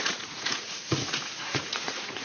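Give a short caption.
Paper and plastic shopping bags rustling and crinkling as bottles and boxes are pulled out of them.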